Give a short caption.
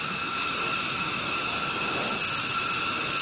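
Jet turbine whine from aircraft on a flight line: a steady, loud rush with several high whining tones.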